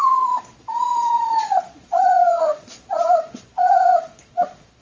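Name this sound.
puppy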